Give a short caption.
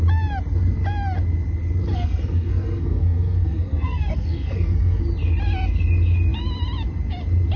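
Newborn kittens mewing in short, high squeaks while nursing.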